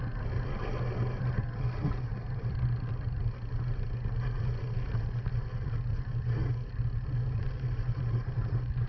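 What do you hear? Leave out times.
Mountain bike riding fast downhill on a dirt trail: steady wind rush on the camera microphone with tyre noise and the bike rattling, and scattered sharp clicks and knocks from bumps.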